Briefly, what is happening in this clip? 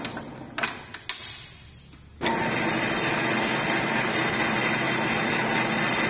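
Old belt-driven metal lathe running on a test after its bed was reground: a steady machine hum with a steady whine.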